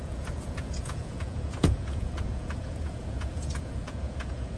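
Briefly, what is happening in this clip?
Car driving along a winding road, heard inside the cabin.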